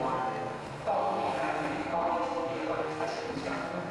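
Speech only: a person lecturing in a hall, talking in short phrases.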